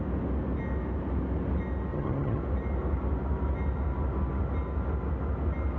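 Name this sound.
diesel locomotive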